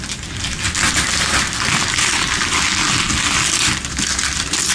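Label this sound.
wrapping paper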